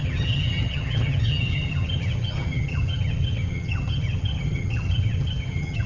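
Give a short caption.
A steady low rumble of background noise.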